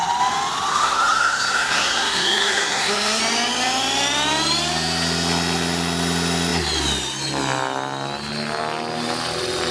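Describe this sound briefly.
Align T-Rex 600E electric RC helicopter spooling up.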